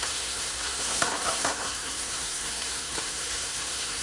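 Chicken breast pieces and spices sizzling in a frying pan over high heat while being stirred with a wooden spoon. A steady, fairly quiet sizzle, with a few light knocks of the spoon against the pan.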